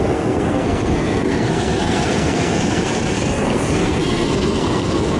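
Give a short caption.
Steady rushing of water pouring from a spillway into a creek.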